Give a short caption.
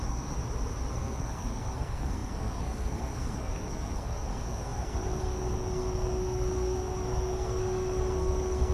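Steady high-pitched chorus of insects over a low outdoor hiss.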